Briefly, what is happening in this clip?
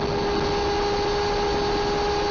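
Electric motor and rotor drivetrain of an MSH Mini Protos RC helicopter running at a steady speed, heard close up as a constant high whine.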